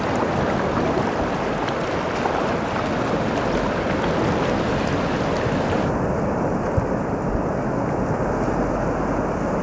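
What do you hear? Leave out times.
Seawater washing over and around shoreline rocks, a steady rushing of surf and swirling water.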